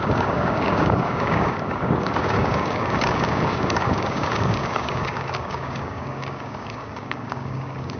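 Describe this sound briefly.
Nanrobot LS7+ electric scooter riding on new street tires over asphalt: steady tire and road rumble with frequent small knocks and rattles from the pavement. A faint steady whine runs underneath.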